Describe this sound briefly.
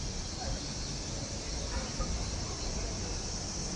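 Cicadas droning steadily in a high-pitched chorus over a low city rumble and faint murmur of distant voices.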